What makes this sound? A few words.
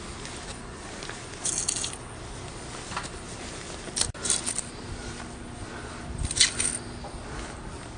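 scraping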